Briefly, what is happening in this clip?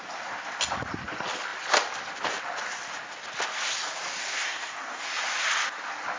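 Utensils and dishes knocking and clinking on a kitchen counter, a handful of separate sharp knocks, over a steady sizzle of breaded fish frying in hot fat.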